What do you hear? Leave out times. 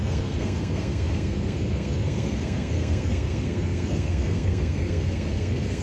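Mixed freight train of covered hopper cars rolling past, a steady rumble of wheels on rail.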